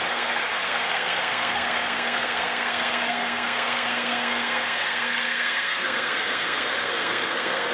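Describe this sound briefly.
SuperFlow SF-1020 flowbench's motors running steadily, pulling air through a cylinder head's exhaust port under test: an even, loud rush of air, with a faint low hum that comes and goes.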